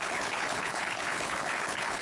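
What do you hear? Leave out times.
Audience applauding, a steady round of clapping.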